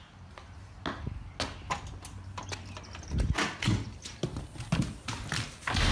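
Irregular footsteps and knocks, busier in the second half, with one loud thump near the end.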